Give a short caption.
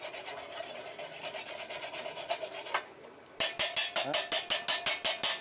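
Rapid back-and-forth scraping on the steel workpiece, as when a freshly welded flux-core bead is scrubbed to clear its slag.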